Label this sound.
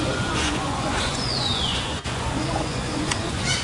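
ambience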